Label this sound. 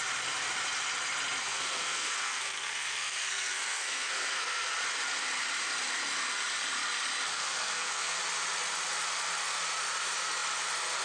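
reciprocating saw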